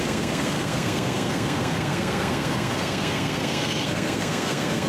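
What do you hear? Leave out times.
Waterfall plunging through a narrow rock gorge: a loud, steady rush of water.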